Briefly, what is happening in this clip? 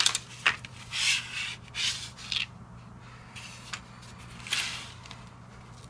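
Loose plastic Lego bricks being handled and set down on a tabletop: a sharp click.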